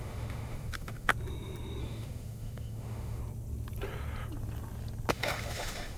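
A cast from a boat with a baitcasting rod and reel: a few sharp clicks, then a sharp click and a splash at the lake's surface about five and a half seconds in, over a steady low rumble.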